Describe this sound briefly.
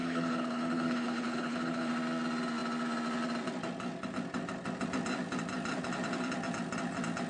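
Small model-airplane engine of an R/C Cessna 182 running at a steady speed.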